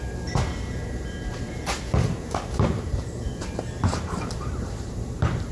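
A basketball thudding several times as it is dribbled and shot at a hoop, in separate sharp hits, the loudest about two and five seconds in.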